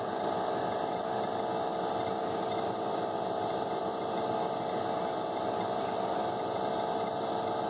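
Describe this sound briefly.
Visco Jet agitator running steadily, its shaft stirring thick orange juice concentrate in a tote: a constant mechanical hum made of several steady tones over a hiss, with no change in speed.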